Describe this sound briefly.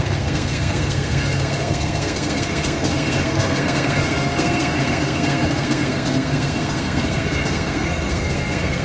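Front-loading washing machines running a wash, the Miele DeLuxe W432's drum turning with suds in it: a steady motor hum over a noisy wash.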